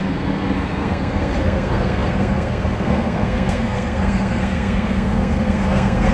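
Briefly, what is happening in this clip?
Docklands Light Railway train running, heard from on board: a steady low hum over the rumble of wheels on track.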